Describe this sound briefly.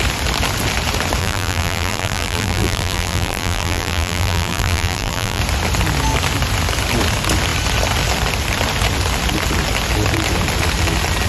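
Light rain falling steadily: a faint, even patter with scattered small drip ticks.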